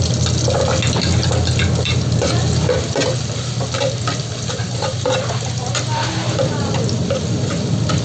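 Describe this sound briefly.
Chopped onion and garlic sizzling in hot oil in an aluminium pot.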